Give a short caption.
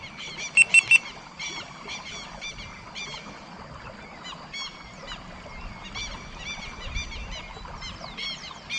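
Outdoor chorus of many small animals giving short, rapidly repeated chirping calls over a faint steady background noise.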